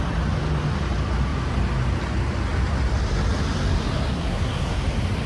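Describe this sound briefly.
Street traffic.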